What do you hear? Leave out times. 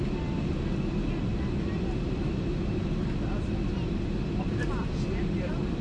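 Boeing 747-400 cabin noise in flight: a loud, steady, deep rush of airflow and engine noise that holds even throughout.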